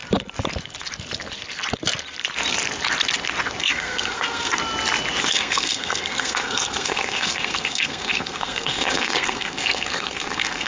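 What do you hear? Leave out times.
Several cats chewing and lapping boiled carp from a plate close to the microphone, with a steady run of small wet clicks and smacks and an occasional louder knock.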